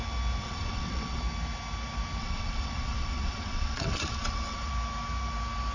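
Carbon fiber dashboard trim piece being fitted and pressed onto a car's dash, with two sharp clicks about three and a half seconds in, a third of a second apart, over a faint steady hum.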